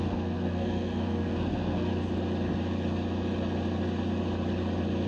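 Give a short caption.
Passenger boat's engine running under way as a steady low drone, over the rushing of the churning wake.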